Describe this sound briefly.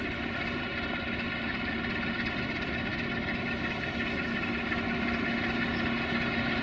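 Sulzer six-cylinder diesel engine of a CFR 060-DA (LDE2100) diesel-electric locomotive running at a steady pitch as it hauls a train of tank wagons slowly closer, growing gradually louder.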